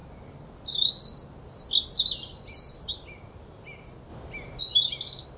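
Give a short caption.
Several songbirds singing and chirping in overlapping high-pitched phrases, in bouts with short lulls between them.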